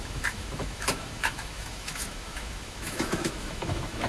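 A scattering of light, irregular clicks and taps from small plastic parts being handled: the battery monitor gauge and its threaded plastic mounting ring.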